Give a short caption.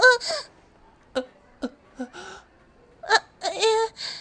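Short nonverbal vocal reactions, small laughs and gasps, in three brief clusters with near-quiet between them.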